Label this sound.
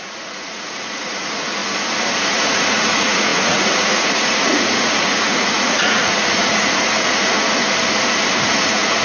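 steam locomotive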